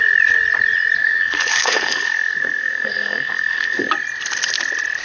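A toad's long, unbroken, high trill, held steady, with another slightly higher trill carrying on near the end. A small splash about four seconds in as a released bass hits the water.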